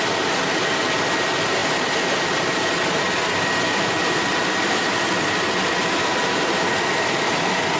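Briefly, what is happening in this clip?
Bell 206L4 LongRanger helicopter in cruise flight, heard from inside the cockpit: a steady, dense rush of turbine and rotor noise with a thin high whine held on one pitch.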